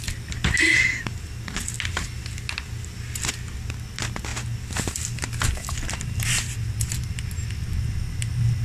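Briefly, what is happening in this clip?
Green iguana chewing banana.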